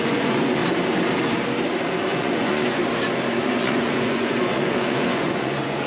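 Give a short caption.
Farm tractor engine running steadily under load while pulling a disc harrow, with the constant noise of the discs working the ground. The disc is fairly quiet, a sign of deep soil that is not very rocky.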